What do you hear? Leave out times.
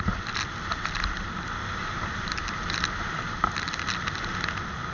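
Bicycle tyres rolling fast over a wet gravel and dirt trail, with sharp knocks and rattles as the bike hits bumps.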